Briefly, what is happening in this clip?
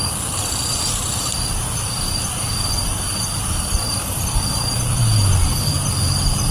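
Insects trilling steadily at a high pitch, one pulsing trill under a higher continuous tone.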